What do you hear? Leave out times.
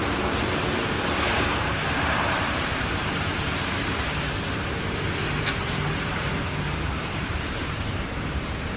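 Storm wind and heavy surf breaking against a rock breakwater, a loud, steady rush of noise with no clear breaks.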